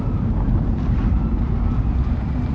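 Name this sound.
engine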